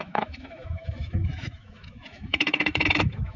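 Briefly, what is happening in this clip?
Runs of quick, sharp taps as a mason's trowel knocks clay roof tiles to bed them into wet mortar.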